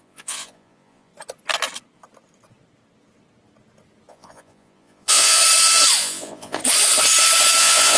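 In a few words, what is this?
power tool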